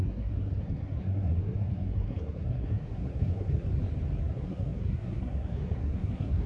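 Inside a moving MRT Yellow Line rubber-tyred monorail car: the steady low rumble of the train running, with a faint steady hum.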